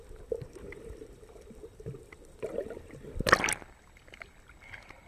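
Seawater gurgling and sloshing around a camera at the waterline of a boat's hull, over a low steady hum. A loud splash comes about three seconds in, then quieter lapping water.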